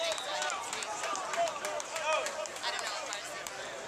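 Many players' and coaches' voices calling and chattering at once, indistinct, with scattered sharp clicks.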